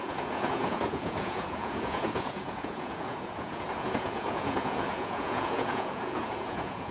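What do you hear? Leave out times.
Express passenger train passing close by at speed.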